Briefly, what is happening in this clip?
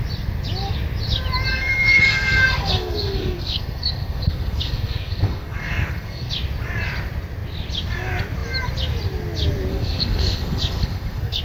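Cats yowling back and forth outdoors.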